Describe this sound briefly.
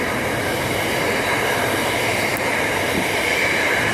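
Double-stack container freight train passing at close range: a steady rumble and rattle of wagon wheels on the rails, with a thin high squeal from the wheels running above it.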